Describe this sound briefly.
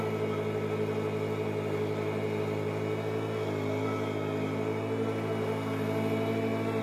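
Lawn mower engine running steadily at an even speed while mowing.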